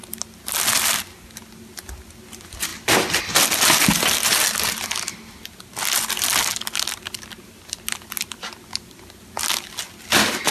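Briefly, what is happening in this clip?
Clear plastic packaging bags crinkling and rustling in irregular bursts as packages are handled and pulled out of a cardboard box.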